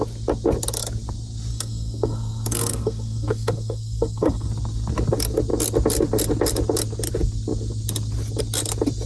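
Hand ratchet with a Torx bit clicking as it runs the seatbelt's upper anchor bolt into the pillar, in short quick runs with a few louder clacks of the tool against the bolt.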